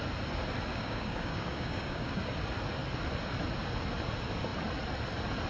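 Small waterfall cascading down rocks: a steady, even rush of falling water.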